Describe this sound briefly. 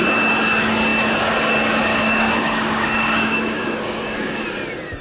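Corded electric leaf blower (Sterwins) running at full speed with a steady whine.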